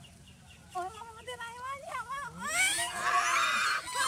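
A young woman squealing and shrieking, her voice climbing in pitch and getting louder and harsher toward the end, as goats jump up on her for food.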